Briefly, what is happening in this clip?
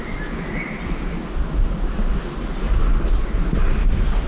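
Woodland birdsong: several small birds chirping and whistling high, over a steady low background.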